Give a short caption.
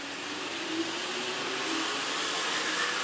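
Keihan 2200-series seven-car electric train pulling out of the station and gathering speed, its motors giving a rising whine over the steady noise of the running train.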